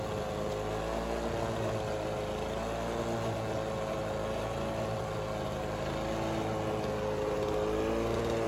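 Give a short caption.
Lawn Boy 22260 commercial mower's 6.5 hp two-stroke Duraforce engine running steadily, warm, its pitch wavering slightly up and down.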